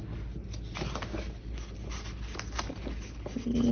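Paper stickers being handled and pressed onto a planner page: scattered light clicks, taps and paper rustles.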